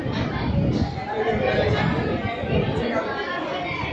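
Many people talking at once in a hall: a steady murmur of overlapping conversation with no single voice standing out.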